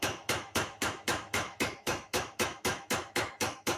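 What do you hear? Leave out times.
Hammer striking a diamond-point chisel on metal held in a bench vice, cutting a V groove.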